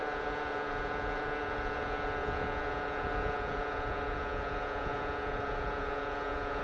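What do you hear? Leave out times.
Old Johnson outboard motor running steadily, pushing a small boat along.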